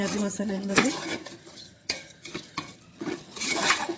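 A slotted steel spoon stirs thick masala and yogurt in an aluminium pressure cooker, scraping and knocking against the pot's sides. There are separate scrapes about a second in, about two seconds in, and a quick run of them near the end.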